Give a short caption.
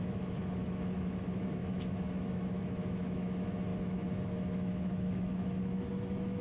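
Cabin noise of an Embraer E170 airliner taxiing, its GE CF34 turbofan engines at low thrust.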